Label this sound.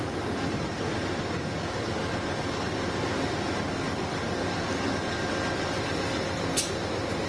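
train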